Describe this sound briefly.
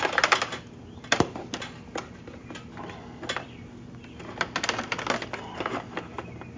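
Electrical wires being fed and pulled through plastic and metal front-end trim: scattered rustling, light clicks and taps.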